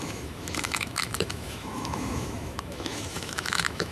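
Wire cutters snipping copper wire off a salvaged TV part: a few sharp snaps about a second in, and another cluster near the end, with faint rustling of wire between them.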